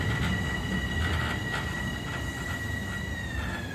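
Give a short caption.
Long Island Rail Road M7 electric train slowing to a stop.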